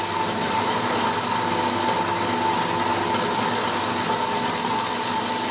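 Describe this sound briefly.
An АИП-10 bee-bread extractor running steadily with a constant whine, its beater knocking the bee bread out of frozen comb cuts fed into the hopper.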